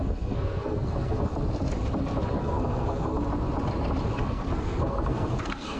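Wind buffeting the camera microphone of a mountain bike descending a dusty dirt trail, a steady rush with the tyres rolling and the bike rattling over the ground.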